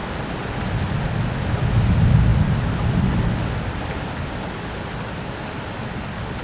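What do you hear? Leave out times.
Steady rain falling on a corrugated roof.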